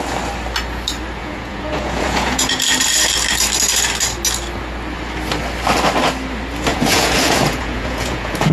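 Dry Franken Berry cereal pieces poured from the box into a paper cup, a rattling patter that comes in one long pour and then two shorter ones. A single sharp thump near the end.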